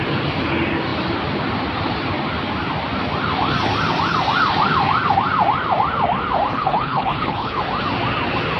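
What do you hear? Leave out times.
Steady road traffic noise.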